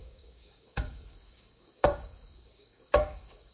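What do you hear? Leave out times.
Wooden pestle pounding unhulled rice in a hollowed-log wooden mortar.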